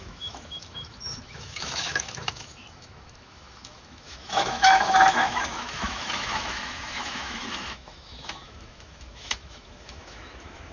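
Liquid being poured or splashed, in a short spell and then a longer, louder one about four and a half seconds in, with a few light knocks.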